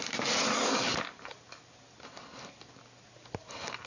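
Handling noise: a loud scraping rustle lasting about a second, then a few faint clicks and one sharp click near the end, as the iPod in its bulky case and the plastic figure are handled close to the microphone.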